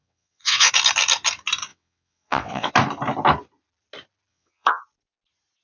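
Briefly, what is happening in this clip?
Plastic toy fruit being handled.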